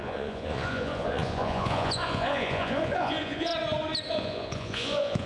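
Basketball being dribbled on an indoor court, its bounces echoing in a large gym, under players' and spectators' voices.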